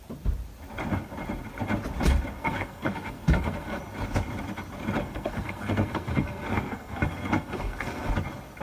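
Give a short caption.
Hotpoint WMFUG 942 front-loading washing machine tumbling its load: water and suds sloshing and laundry flopping in the drum, with irregular knocks.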